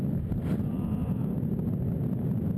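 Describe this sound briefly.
Wind buffeting a camera microphone under an open parachute canopy: a loud, steady low rumble.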